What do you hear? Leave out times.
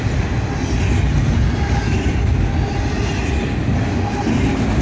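Intermodal freight train's double-stack container cars rolling past at close range, a steady rumble with the wheels clacking over the rail joints.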